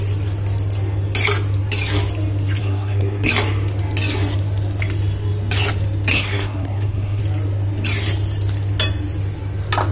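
A metal spoon scraping and clinking against a metal kadai as thick, sticky mango pieces in jaggery syrup are stirred. The strokes are irregular, about one a second, over a steady low hum.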